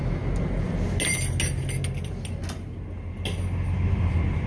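A glass exterior door being pushed open and let go: a quick run of metallic clinks and clacks from its latch and push bar about a second in, and another sharp click a couple of seconds later, over a steady low hum.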